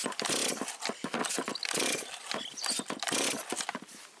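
Stihl chainsaw's recoil starter pulled again and again, the two-stroke engine cranking over with each pull but not catching: a no-start. The pulls stop about four seconds in.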